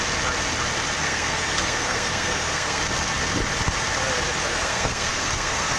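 Boat hoist (travel lift) engine idling steadily while holding a yacht in its slings.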